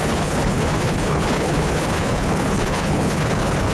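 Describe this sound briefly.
Kawasaki Versys 650 motorcycle's parallel-twin engine accelerating.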